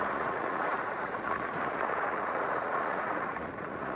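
Steady rushing hiss of skiing at speed: skis running over firm groomed corduroy snow, with wind on the microphone.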